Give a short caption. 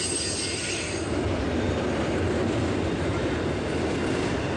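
Double-stack intermodal container well cars rolling past at close range: a steady rumble of steel wheels on rail.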